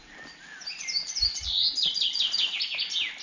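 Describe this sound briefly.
A songbird singing in woodland.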